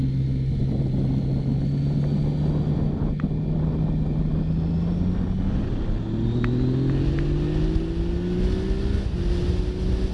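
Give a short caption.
Yamaha XSR900's 847 cc inline-three engine with heavy wind noise on the microphone.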